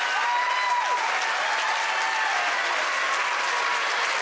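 Audience applauding steadily, with a few high voices calling out over the clapping.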